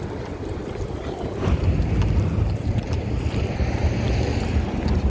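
Wind buffeting the microphone, a low rumble that grows stronger about one and a half seconds in.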